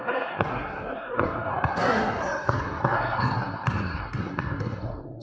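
Irregular sharp knocks or thuds, roughly one or two a second, over the sound of voices.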